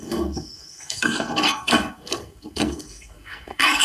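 Jaw of a Mitutoyo caliper scratching across a steel plate in short, irregular strokes, used as a scribe to mark out hole positions.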